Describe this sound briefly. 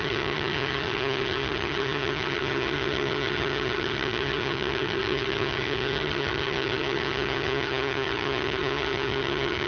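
Paramotor engine and propeller running steadily in flight.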